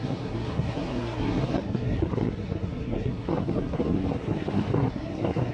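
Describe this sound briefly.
Heavy, gusty wind buffeting on the microphone, over the diesel engine of a 2003 Mack CH600 truck tractor driving slowly some way off.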